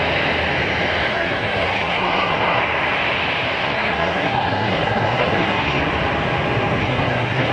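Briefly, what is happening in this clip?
Boeing 777 jet engines running as the airliner rolls along the runway: a steady, loud roar.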